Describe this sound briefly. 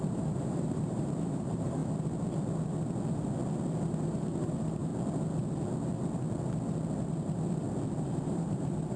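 Jet airliner cabin noise in flight at altitude: the steady, even rush of engines and airflow heard from a window seat, heaviest in the low range, with a thin steady high tone above it.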